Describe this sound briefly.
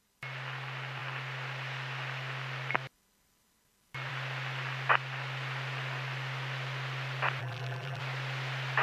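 Police radio channel held open by a keyed microphone, with no one talking: steady hiss and a low hum.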